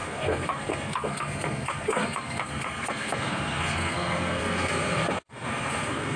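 Cleaver chopping grilled meat on a block in quick, even strokes, about four a second, stopping about halfway through. A steady low hum follows, and the sound drops out for an instant.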